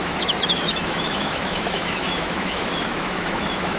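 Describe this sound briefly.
Nature soundscape: a steady, even rush of running water.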